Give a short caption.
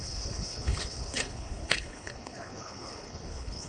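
Outdoor ambience over flood debris.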